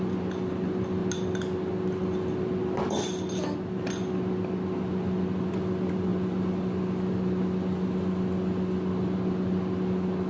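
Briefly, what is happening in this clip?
Glass baking dish and kitchen utensils clinking and knocking now and then while salmon fillets are turned and rubbed with marinade.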